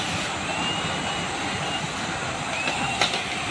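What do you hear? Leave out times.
Steady rushing noise of a bunch of road racing bicycles riding past on a concrete road.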